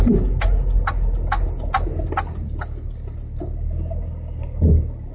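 Inside a slowly rolling car: sharp regular clicks about twice a second over a low rumble, dying away after about two and a half seconds, then one loud clunk near the end from the coilover suspension.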